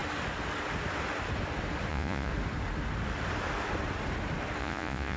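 Choppy bay waves breaking and washing over shoreline rocks in a steady surf, with wind buffeting the microphone.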